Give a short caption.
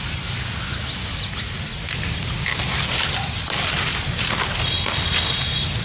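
Cauliflower plants being handled by hand: leaves rustling and stalks snapping and knocking as the leaves are broken off, in irregular sharp cracks. Birds chirp now and then.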